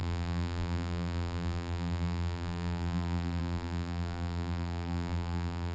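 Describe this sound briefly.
Steady low outdoor rumble with no distinct events, the kind made by street traffic and wind.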